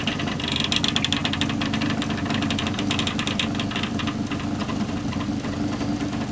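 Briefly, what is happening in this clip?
A K'NEX drawing machine's small motor and plastic gears whirring steadily.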